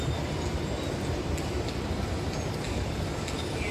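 Steady low rumble of a moving escalator under the rider, blended with the hum of a large terminal hall, with a few faint ticks.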